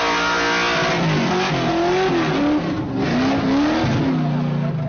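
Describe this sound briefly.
Car engine held at high revs through a burnout, the revs wavering up and down as the rear tyres spin against the pad, with tyre squeal under it. It is very loud throughout.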